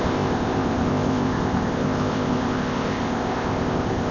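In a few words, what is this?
motorcycle engine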